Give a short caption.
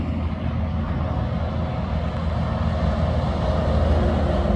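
Heavy diesel trucks passing on a highway, engine drone and tyre noise.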